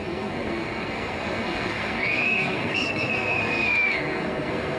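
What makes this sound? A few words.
crowd ambience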